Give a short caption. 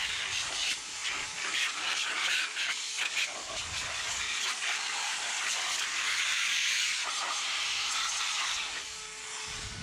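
A vacuum cleaner run in blowing mode, sending a steady hissing jet of air through a plastic-bottle nozzle into a computer case to blow out dust.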